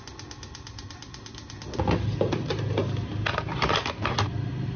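Salad spinner: its ratchet clicks fast and evenly, about ten a second, then the basket spins with a steady whirr and some clattering knocks.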